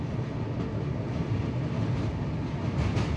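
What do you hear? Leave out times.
Uday Express passenger train running over a steel truss river bridge, heard from on board.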